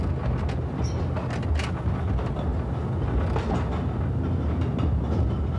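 Underground mine man-riding train running along its rails, heard from inside the carriage: a steady low rumble with a few scattered clanks and rattles.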